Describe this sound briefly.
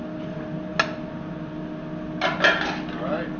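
A metal serving utensil clinks on a plate during plating.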